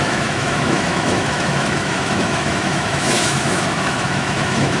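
Steady roar of a lit gas stove burner heating oil in an aluminium pot, with a brief hiss about three seconds in.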